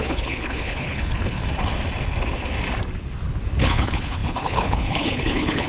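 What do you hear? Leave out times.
Mountain bike riding down a rough dirt trail: wind buffeting the microphone over the rattle of tyres, chain and frame on the bumpy ground.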